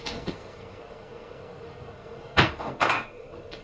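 Soft rustling at the start, then two sharp knocks about half a second apart, the second with a short ringing note after it: a cupboard door being shut and crockery knocking while tea is made.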